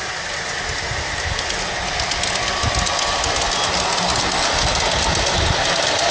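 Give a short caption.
G-scale model ALCO diesel train running along garden railway track, its wheels rolling on the rails.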